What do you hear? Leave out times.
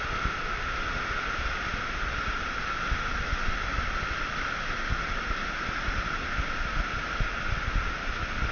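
Steady rushing of whitewater rapids on a river in spate.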